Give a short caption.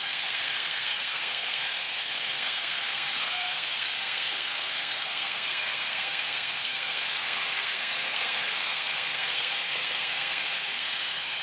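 Large band saw resawing 8-inch-wide walnut planks: a steady, loud hiss of the blade cutting through the wood, with faint short whistles now and then.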